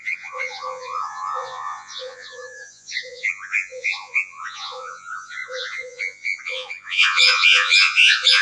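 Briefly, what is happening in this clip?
Baby birds cheeping.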